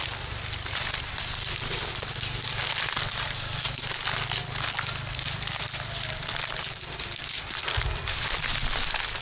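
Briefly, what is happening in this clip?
Dry bamboo stems and straw being pulled aside and dug through by hand and with a machete: irregular crackles, snaps and scrapes of brittle stems and soil. A steady high insect trill runs underneath.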